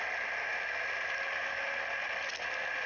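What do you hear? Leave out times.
Electric RC buggy's motor and gear drivetrain whining steadily as it drives, heard from a camera mounted on the car, with a hiss of tyres and air over it.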